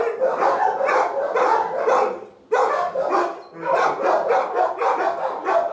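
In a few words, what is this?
dog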